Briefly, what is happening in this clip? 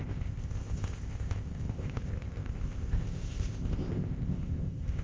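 Wind buffeting the camera microphone during a fast mountain bike descent, over the rumble of tyres rolling on wet dirt and gravel, with scattered knocks and rattles from the bike on rough ground.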